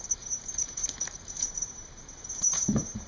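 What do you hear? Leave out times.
Two kittens batting and pouncing at a feather wand toy on carpet: irregular soft pats, scuffles and light taps.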